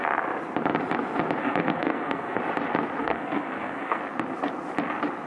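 Fireworks going off in rapid succession: a dense crackle of many sharp pops and bangs over a continuous rushing noise.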